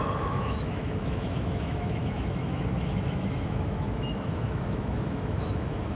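Steady low outdoor background rumble, with a brief higher sound right at the start and a few faint high chirps.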